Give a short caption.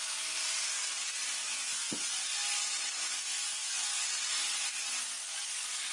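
Overhead-drive sheep shearing handpiece running steadily as its comb and cutter clip through a ram's fleece.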